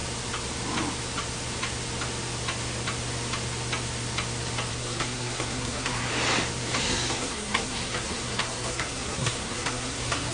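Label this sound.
ticking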